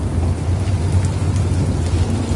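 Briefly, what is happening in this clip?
Sliced onions, chillies and panch phoron seeds frying in oil in a nonstick wok, a steady sizzle with fine crackling, stirred with a silicone spatula.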